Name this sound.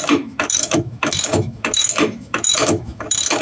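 ratchet wrench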